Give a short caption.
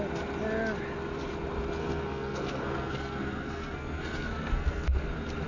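Bobcat E20 mini excavator's diesel engine running steadily.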